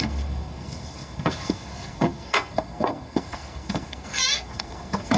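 Plywood panels of a van's built-in bench and fold-down counter being moved and set into place: a series of sharp wooden knocks and clacks, with a brief high squeak about four seconds in.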